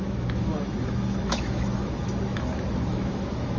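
Water dispensed from a pipette into the open top of a glass chromatography tube, with small wet squishing and dripping sounds and a few faint clicks. A steady low hum runs underneath.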